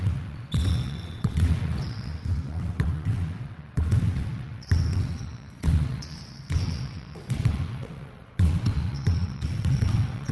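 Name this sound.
basketball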